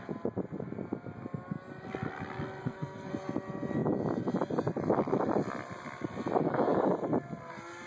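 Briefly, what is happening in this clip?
SAB Goblin 770 electric RC helicopter in flight.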